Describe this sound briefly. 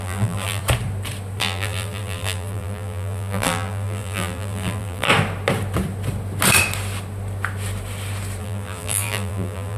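Scattered light knocks and taps of a Samsung Galaxy Tab 2 10.1 tablet's casing being handled and turned over on a workbench.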